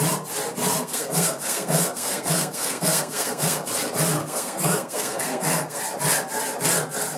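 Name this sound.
hand saw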